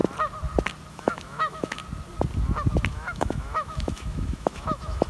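Geese honking, a series of short calls every half second or so, with scattered sharp clicks and a low rumble underneath.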